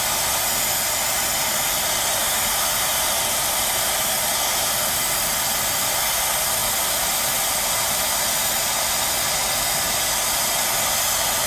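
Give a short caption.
Gas torch flame hissing steadily as it heats a copper refrigerant-line joint for soldering.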